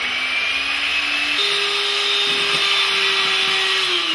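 Electric hand mixer running, its beaters whipping egg whites in a glass bowl. The motor whine steps up to a higher pitch about a second in, then begins to wind down near the end.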